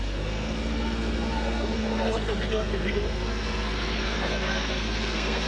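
Small truck's diesel engine running steadily, with voices in the background.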